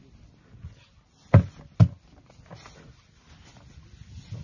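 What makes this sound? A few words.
hands patting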